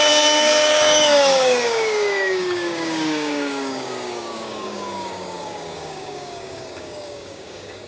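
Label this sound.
electric blower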